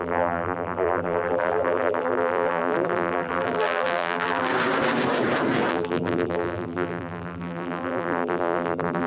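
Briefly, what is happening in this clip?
Saab JAS-39 Gripen fighter's Volvo RM12 afterburning turbofan during a display manoeuvre. The jet noise swells and fades as the aircraft turns overhead.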